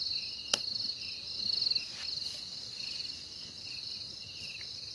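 A faint night chorus of crickets: one high trill pulsing without a break, and another shorter, lower trill repeating on and off. A single sharp click sounds about a second in.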